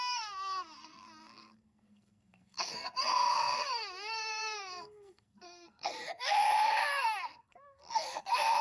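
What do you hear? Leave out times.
A crawling baby crying hard in long, high wails with short gasps for breath between them, startled into tears by a balloon bursting.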